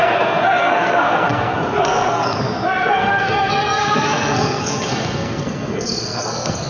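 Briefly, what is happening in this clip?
Indoor basketball game: the ball bouncing on a hardwood court and players calling out, their voices echoing in a large gymnasium.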